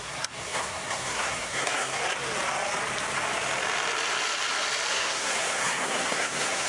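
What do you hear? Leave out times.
Fire hose nozzle spraying a stream of water onto a burning, charred wooden structure.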